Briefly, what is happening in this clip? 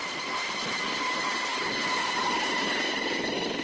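Aérospatiale Dauphin helicopter lifting off and flying away: a steady high turbine whine over rotor rush.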